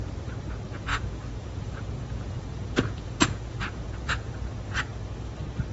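Gray squirrel grooming itself, licking and nibbling at its fur and paws: about six short faint clicks and smacks over a near-silent room, the sharpest about three seconds in.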